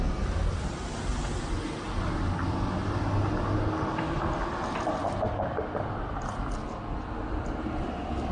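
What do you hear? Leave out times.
Downtown street traffic heard while cycling: a steady low rumble and hiss of passing vehicles.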